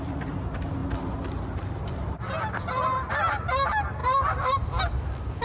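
A flock of geese flying overhead and honking: a quick series of short, repeated honks that starts about halfway through and keeps going to the end, over a low steady background rumble.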